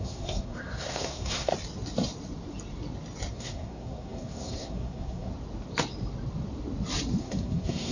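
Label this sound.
rustling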